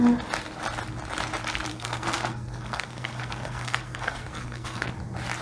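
Small plastic bags of diamond-painting drills crinkling and rustling as they are picked up and sorted by hand, with irregular light clicks and rustles.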